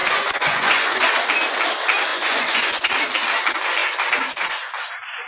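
Audience applauding, a dense patter of many hands clapping that fades out and stops near the end.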